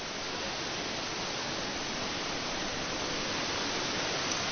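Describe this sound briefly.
Steady, loud rush of falling water from the cascades at Diyaluma Falls.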